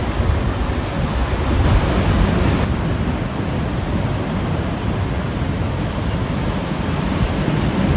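Surf from a rough sea breaking on a sandy beach, a steady wash of noise, with wind buffeting the microphone now and then, most near the start.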